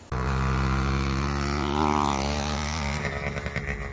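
An engine running at a steady pitch, starting suddenly just after the start; about three seconds in the sound thins out and changes.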